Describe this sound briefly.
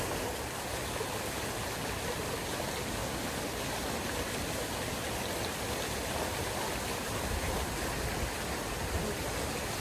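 Steady rushing hiss of water spraying from a pond fountain jet and splashing down.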